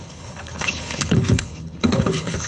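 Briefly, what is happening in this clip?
Irregular knocks, clicks and rattles of fishing gear handled aboard a kayak.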